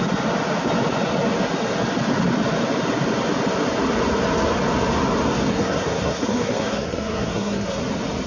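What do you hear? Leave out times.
Boeing 787-8's twin turbofan engines running at high thrust on its takeoff roll.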